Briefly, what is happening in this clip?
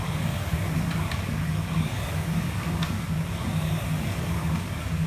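Air rowing machine's fan flywheel whirring steadily, swelling and easing with each stroke of the handle at a steady rowing rhythm.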